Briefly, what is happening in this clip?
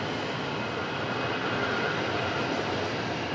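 PKP Intercity passenger carriages rolling past a platform, with a steady, continuous noise of their wheels running on the rails.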